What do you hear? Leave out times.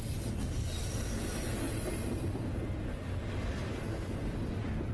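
Double-stack intermodal freight train's container-loaded well cars rolling past close by: a loud, steady rumble of steel wheels on rail.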